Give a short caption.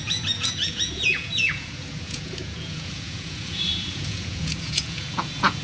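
A bird calling.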